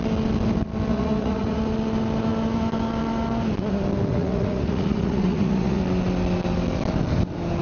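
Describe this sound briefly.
Sport motorcycle engine running along at road speed under heavy wind rush on the microphone.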